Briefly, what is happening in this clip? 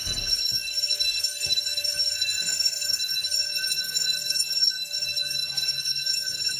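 Building fire alarm bells ringing loudly and continuously, a steady ring with many high overtones, sounding for a fire alarm test. A few dull knocks come through the ringing.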